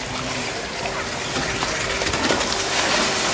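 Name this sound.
water slide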